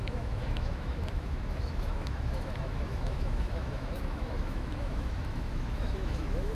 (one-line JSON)
{"title": "Tanger, Place du 9 Avril 1947", "date": "2011-04-04 11:40:00", "latitude": "35.78", "longitude": "-5.81", "timezone": "Africa/Casablanca"}